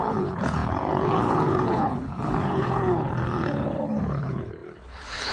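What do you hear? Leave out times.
Large wild animals roaring and snarling continuously, a dense, wavering mass of calls.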